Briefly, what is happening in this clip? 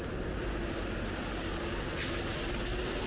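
Road traffic growing steadily louder, a low rumble with the hum of a vehicle engine shifting in pitch, over the even hiss of rain.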